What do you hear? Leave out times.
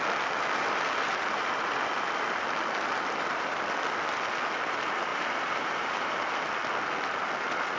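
Steady wind rush over an action camera's microphone on a Suzuki SV650S at road speed, with a faint steady whine from the bike beneath it.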